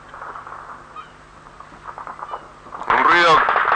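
Anti-aircraft guns firing: after a few faint seconds, a sudden loud burst of shots breaks out about three seconds in.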